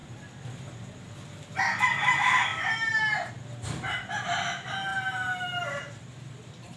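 A rooster crowing twice, each crow about two seconds long and ending on a falling note, the first starting about one and a half seconds in.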